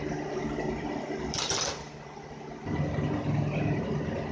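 An engine running in the background with a steady low hum. About one and a half seconds in, a short, loud hiss; the hum then drops away for about a second before returning.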